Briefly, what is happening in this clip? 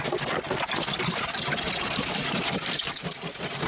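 Cutting wire being drawn through a polystyrene (EPS) insulation board, making a continuous dense crackling rasp as it cuts through the foam.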